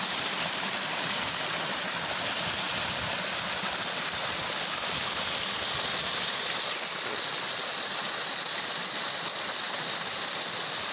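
Water of a small cascade rushing and splashing down over rocks, close up: a loud, steady rush. About six seconds in, its hiss drops slightly in pitch.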